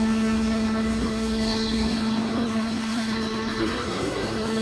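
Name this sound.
hydraulic baler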